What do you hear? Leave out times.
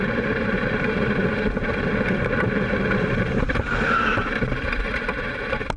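Can-Am Spyder roadster's engine running steadily while riding, with wind and road noise on the low front-mounted camera.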